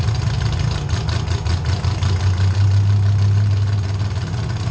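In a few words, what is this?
car engine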